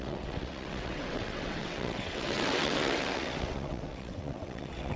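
Shallow surf washing and breaking along the shore, with wind buffeting the microphone; one wave surges louder about halfway through.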